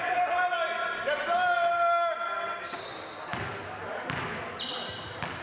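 Basketball game on a gym's hardwood floor: two long drawn-out voice calls in the first half, then a basketball bounced four times on the floor with short sneaker squeaks, all echoing in the hall.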